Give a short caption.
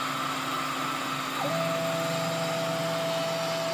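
Benchtop CNC mini mill running.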